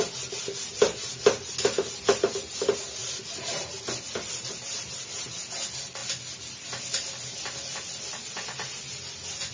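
Whiteboard eraser wiping marker writing off a whiteboard: a quick run of short rubbing strokes that thins out after about halfway.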